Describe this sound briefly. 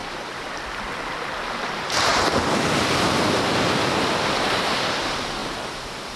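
Sea surf washing on a shore, mixed with wind.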